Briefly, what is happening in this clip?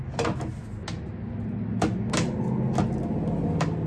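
A magnet-held painted board knocking and clicking against the front of a plywood cabinet as it is pressed and fitted into place, its magnets catching: about a dozen sharp, separate clicks and taps.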